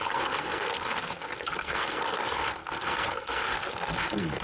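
Snail shells clattering against each other and against the sides of a metal pot as hands toss and mix them, a dense, continuous rattle of small clicks.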